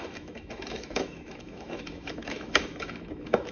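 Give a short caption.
A few scattered sharp plastic clicks and taps as fingers pry at the edge of a Roborock robot vacuum's plastic top cover, working its clips loose.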